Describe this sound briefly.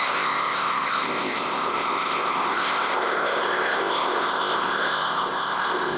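Airbus A330 twin jet engines at take-off thrust as the airliner climbs away.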